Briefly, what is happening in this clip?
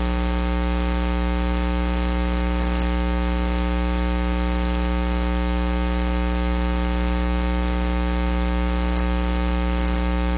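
Steady electrical mains hum and buzz, unchanging throughout, with no other sound standing out.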